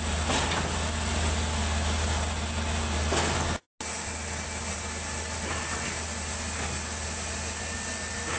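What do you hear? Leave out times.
Heavy diesel engines of a truck-mounted concrete pump and a concrete mixer truck running steadily during pumping, a constant low hum.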